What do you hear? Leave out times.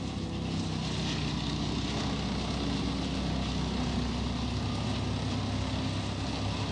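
Scania R620's V8 engine running under load with a Bruks truck-mounted wood chipper shredding brush and branches fed in by the crane.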